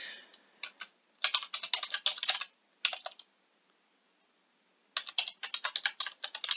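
Typing on a computer keyboard: a few stray keystrokes, then quick runs of keystrokes, a pause of nearly two seconds midway, then another longer run.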